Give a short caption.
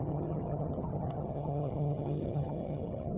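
Scuba diver breathing through a regulator underwater.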